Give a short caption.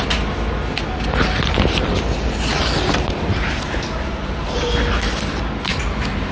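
Sticky-note pad handled by hand: its paper pages flipped and a sheet peeled off. The sound is rustling paper broken by scattered sharp ticks and snaps.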